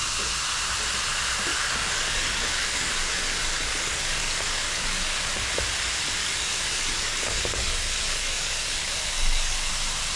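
Freeway cola poured slowly from a can into a glass mug over ice, fizzing with a steady hiss as the foam head rises.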